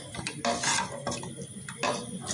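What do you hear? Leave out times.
A spoon clinking and scraping against the inside of a metal pressure cooker as cooked dal is served out, in a dozen or so irregular sharp knocks.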